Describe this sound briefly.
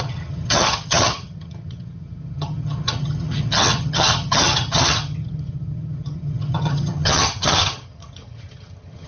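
Pneumatic impact wrench firing in several short, loud bursts, mostly in pairs, as it runs in the bolts of a new front brake disc on a Honda PCX125 wheel hub.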